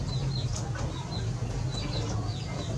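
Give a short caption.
Water splashing and sloshing in a plastic tub as a macaque dunks its head and paddles about in it, in short irregular splashes. Short high bird chirps repeat throughout.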